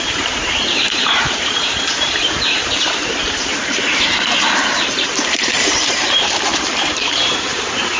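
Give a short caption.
Forest ambience with birds chirping steadily in the background, and a few brief rustles and clicks now and then.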